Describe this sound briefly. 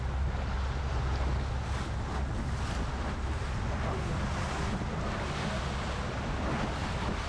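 A motor launch's engine running steadily under way, with wind buffeting the microphone and water rushing and splashing against the hull in choppy waves.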